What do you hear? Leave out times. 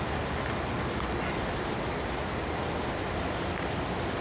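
Steady background noise of road traffic.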